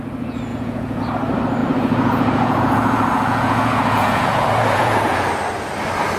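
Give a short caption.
A diesel passenger train passing.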